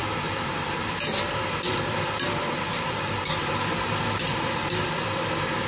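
A metal spatula clanks and scrapes against a stainless steel wok as sliced beef and onion are stir-fried, striking roughly every half second over a steady low hum.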